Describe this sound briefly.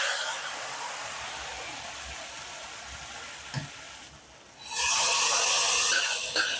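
Tadka of browned onions in hot oil poured from a frying pan into a pot of simmering nihari gravy.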